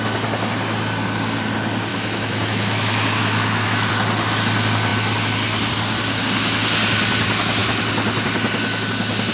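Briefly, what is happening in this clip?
Twin turboprop engines of a Short C-23 Sherpa running at low power while taxiing: a steady low propeller drone with a thin high turbine whine that fades in and out.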